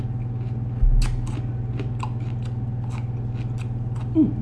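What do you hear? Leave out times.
A person chewing raw green bell pepper close to the microphone: irregular crunches and clicks over a steady low hum.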